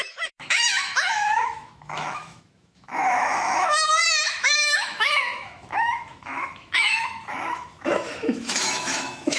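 Dogs whining and yelping in short calls that slide up and down in pitch, with a fast wavering whine about three and a half seconds in.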